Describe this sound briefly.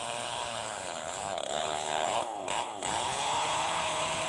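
Tuned-up New West 588 two-stroke chainsaw, run without a muffler, cutting through an old teak log at full throttle.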